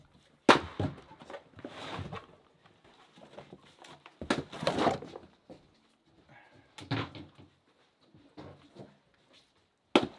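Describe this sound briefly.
Split firewood being dropped and stacked on a wooden deck.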